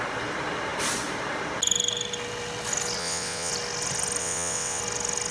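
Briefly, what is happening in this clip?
Milling machine cutting aluminium: the spindle runs steadily as a face mill takes a pass across the block.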